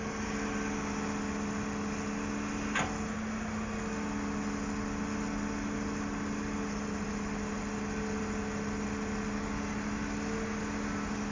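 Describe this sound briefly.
Diesel engine of a Hitachi crawler excavator running at a steady hum as it digs and loads soil.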